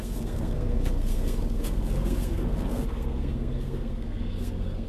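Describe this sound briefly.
A steady low rumbling hum.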